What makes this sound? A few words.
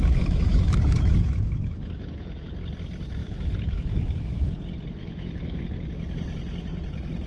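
boat motor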